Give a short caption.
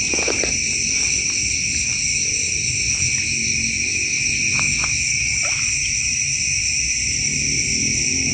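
Night insect chorus, crickets and other insects trilling steadily at several high pitches, with scattered short clicks and knocks from handling nearby.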